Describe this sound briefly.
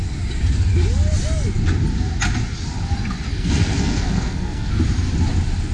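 Spinning wild-mouse roller coaster car running along its steel track: a steady rumble of wheels and wind on a ride-mounted camera's microphone.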